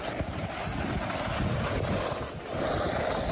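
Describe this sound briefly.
Wind rumbling on the phone's microphone at skiing speed, mixed with the hiss and scrape of skis on groomed snow.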